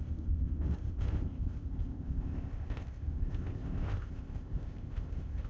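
Camper van driving on a dirt road, heard from inside the cab: a steady low rumble of engine and tyres, with a few faint rattles.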